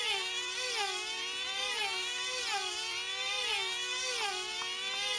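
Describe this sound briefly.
Control-line F2C team-race model aircraft circling, their small 2.5 cc diesel engines running flat out at a high pitch. Several engines overlap, and each one's pitch rises and falls over and over as the planes sweep past on every lap.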